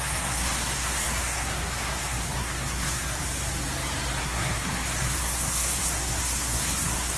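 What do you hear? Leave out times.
Gas preheating torch hissing steadily as it heats the tram rail ends inside a thermite-weld mould.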